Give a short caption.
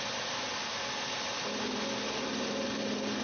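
Belt grinder running with a small metal knife-handle fitting held against the belt: a loud, steady grinding hiss.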